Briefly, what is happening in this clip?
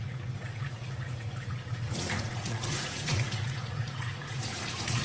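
Tap water running in a steady stream into a stainless steel sink, with splashing as a young chimpanzee puts its hands into the stream.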